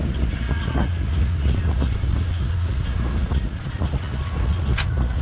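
A sailboat's inboard diesel engine running at a steady low hum while motoring, with wind buffeting the microphone, scattered small knocks and one sharp click about four and a half seconds in.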